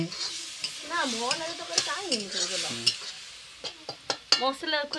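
A metal ladle stirring and scraping food that is frying in a metal wok, over a steady sizzle. The scraping strokes squeak in rising and falling pitches, and the ladle clicks sharply against the pan several times in the second half.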